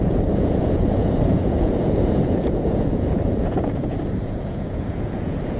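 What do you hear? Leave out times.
Wind buffeting the microphone and the rumble of a mountain bike's tyres on a dirt singletrack at speed. The noise stays loud and dense, with a few faint clicks and rattles from the bike.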